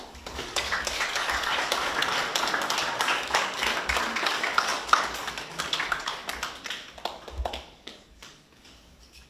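An audience claps. The applause builds quickly, holds for about seven seconds, then dies away into a few scattered claps.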